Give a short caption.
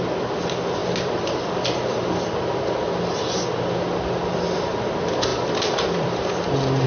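Origami paper rustling and crackling as it is folded and creased by hand, with a handful of short sharp crinkles over a steady background hum.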